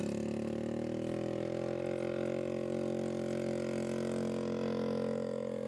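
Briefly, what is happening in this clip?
A small engine running.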